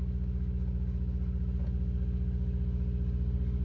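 Boat's diesel generator set running steadily in the engine room: a loud, even low drone with a fast regular pulse.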